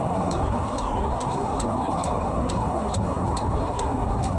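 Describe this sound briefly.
Wind buffeting the microphone, with gusty low rumbling throughout.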